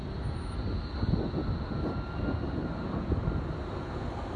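Low-floor city tram passing at close range, a steady rumble of wheels on the rails, with a faint high whine in the middle.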